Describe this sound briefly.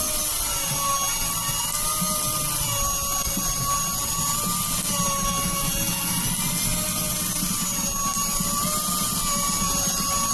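Electric fishing reel's motor whining steadily as it winds line in under load, its pitch wavering slightly as a hooked fish pulls against the bent rod.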